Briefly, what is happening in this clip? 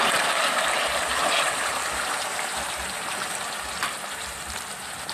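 Chili-tomato sauce sizzling in a wok as spaghetti is tossed through it with tongs, with a couple of sharp clicks of the tongs.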